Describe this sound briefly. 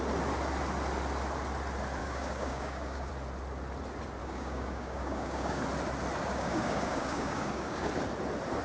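Small waves washing and splashing, with wind blowing across the microphone.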